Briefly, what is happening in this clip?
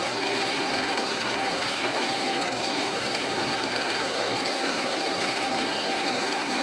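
Metal lathe running steadily, turning down a workpiece held between the chuck and a live center.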